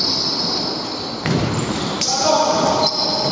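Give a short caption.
A basketball game in a large gym: the ball bouncing on the wooden floor, short high squeaks of shoes on the court, and players calling out, all echoing in the hall.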